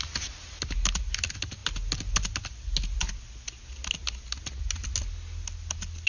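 Typing on a computer keyboard: a run of quick, irregular key clicks as a short line of text is typed.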